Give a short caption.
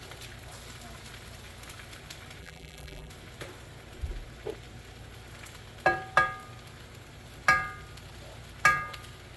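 Shrimp fried rice sizzling in a HexClad stainless pan over a gas burner while it is stirred.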